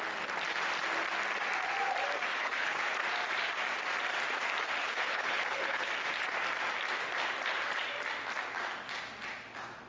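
Audience applauding, holding steady, then dying away near the end.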